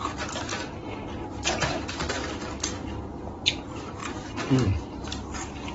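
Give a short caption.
Many soft, brief clicks of eating by hand: chewing battered fried mushrooms topped with cheese, and fingers picking pieces from a clear plastic takeaway container.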